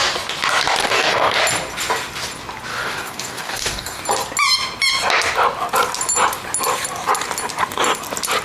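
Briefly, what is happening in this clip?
A large dog, a German wirehaired pointer, chewing and crunching a clear plastic bottle.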